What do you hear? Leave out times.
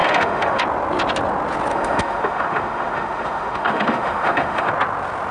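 Small steel sprockets of a home-made rotisserie drive meshing as they are turned by hand.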